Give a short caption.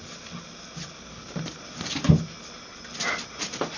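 Irregular knocks and taps of a bathroom cabinet door being jostled as a Maltese puppy jumps and tugs at a towel hanging from it, two of the knocks louder than the rest.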